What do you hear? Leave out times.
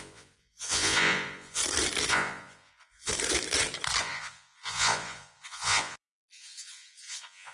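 Chef's knife slicing through a head of raw cabbage on a wooden cutting board: runs of crisp crunching strokes as the blade shreds the leaves, with short pauses between runs.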